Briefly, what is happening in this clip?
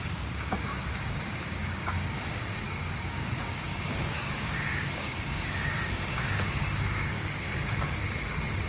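Outdoor ambience: a few scattered crow-like caws over a steady high-pitched hum.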